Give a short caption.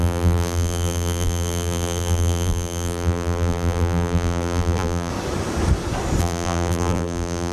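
Lathe machining a copper valve body.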